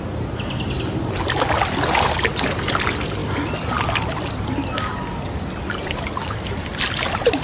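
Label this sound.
kayak paddle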